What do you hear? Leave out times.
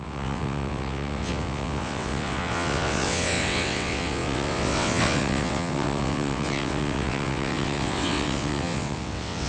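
Roadside traffic with heavy diesel trucks passing close.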